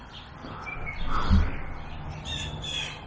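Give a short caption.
Birds calling repeatedly in short high calls, with several dull thumps from hands handling a stick and a carving tool close by.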